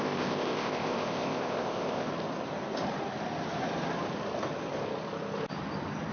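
Motor scooter riding away, its engine sound fading steadily. About two thirds of the way in it cuts off suddenly to quieter outdoor background.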